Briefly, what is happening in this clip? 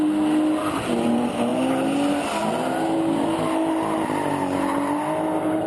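Drift car's engine revving hard, its revs climbing and dropping again and again, with tyres squealing as the car slides sideways.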